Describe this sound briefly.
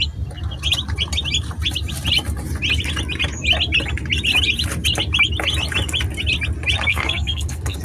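A brood of broiler chicks peeping continuously, many high-pitched chirps overlapping, with a steady low hum underneath.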